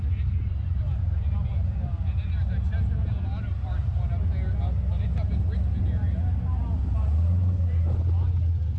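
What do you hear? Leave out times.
A car engine running close by.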